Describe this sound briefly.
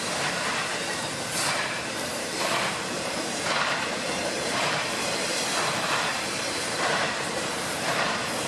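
CSX intermodal freight cars rolling past: a steady rumble of steel wheels on rail, with clacks repeating as the wheels cross rail joints and a few brief high-pitched wheel squeals.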